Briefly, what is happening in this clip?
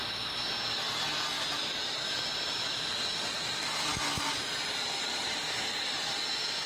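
Corded electric angle grinder cutting steel bars.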